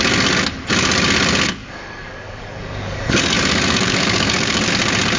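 Impact wrench hammering on the lower rear shock absorber bolt of a Lada Niva, undoing it, in rapid bursts: two short runs, a quieter stretch about one and a half seconds in, then a long run from about halfway. The bolt comes loose easily.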